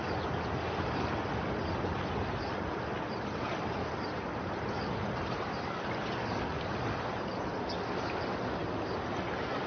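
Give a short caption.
Steady rushing noise of flowing water, even in level throughout, with faint light ticks scattered through it.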